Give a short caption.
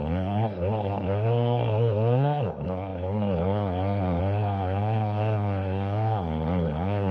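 Stihl 070 chainsaw's big single-cylinder two-stroke engine running flat out under load, ripping lengthwise through a timber beam. The engine note is steady and loud, its pitch wavering slightly up and down as the chain bites.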